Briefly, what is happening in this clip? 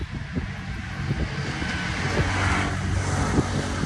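A motor vehicle running on the road close by: a steady low engine hum.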